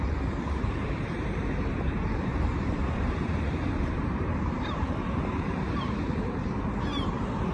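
Steady outdoor background rush on a seafront, with a few faint short bird chirps from about four and a half seconds in.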